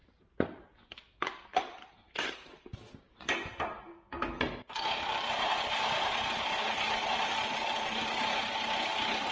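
Metal tools knocking and clattering as they are handled and set against the bale handler's tine fork. About four and a half seconds in, a cordless impact wrench starts on the nut of the worn tine collet and runs continuously and loudly.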